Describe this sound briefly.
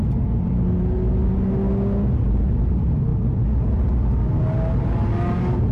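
Nissan Fairlady Z (Z34) 3.7-litre V6 and road noise from inside the moving car: a steady low rumble, the engine note rising several times as the car accelerates.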